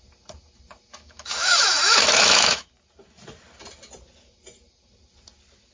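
Cordless drill-driver running in one burst of a little over a second, starting about one and a half seconds in and cutting off sharply, its pitch wavering as it spins under varying load.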